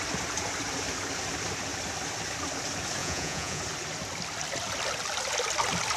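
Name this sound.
creek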